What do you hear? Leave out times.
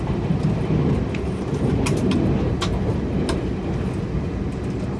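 Cabin running noise of a Puyuma Express tilting electric train: a steady low rumble of wheels on rail and traction gear, with scattered light clicks and rattles.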